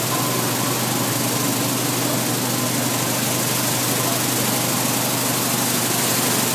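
Stainless-steel nut-processing line with a bucket-elevator conveyor and hopper running steadily: a low motor hum under a constant hiss of machine noise.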